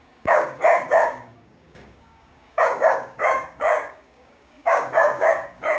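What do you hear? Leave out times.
Young Labrador puppy barking in rapid runs of three or four barks with short pauses between, opening with one longer drawn-out bark. It is alarm barking at a person at the gate.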